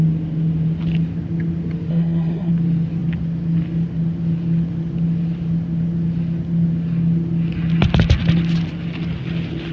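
Boat motor running with a steady, even hum, and a short clatter of knocks about seven and a half seconds in.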